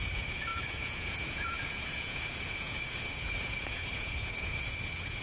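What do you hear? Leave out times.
Steady high-pitched insect chorus, several even tones held throughout.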